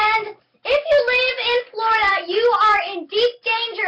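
A young girl's voice singing, in three or four short phrases.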